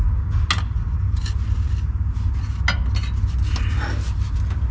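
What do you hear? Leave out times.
A flat-blade screwdriver prying at an automatic transmission pan: a few sharp metallic clicks and a short scrape, with the pan not yet coming free. A steady low hum runs underneath.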